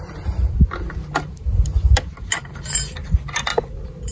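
Light, irregular metal clicks and clinks of the shaft nut and top-mount hardware being worked off a MacPherson strut whose coil spring is held in spring compressors. A brighter ringing metal clink comes near the end.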